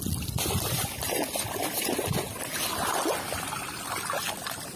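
Water splashing and trickling as a mesh landing net is worked through shallow water and lifted out dripping, with a sharp splash about half a second in.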